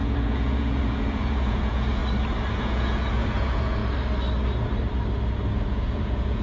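Excavator's diesel engine running steadily under load with its hydraulics working as the bucket digs and dumps dirt, heard from inside the cab.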